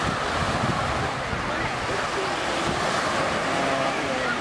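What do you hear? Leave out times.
Shallow surf washing at the shoreline with wind buffeting the microphone, under the distant, indistinct voices of people in the water.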